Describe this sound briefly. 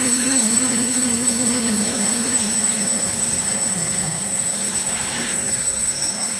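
Quadcopter's four SunnySky X2212 980 kV brushless motors and propellers running in flight, a steady humming drone.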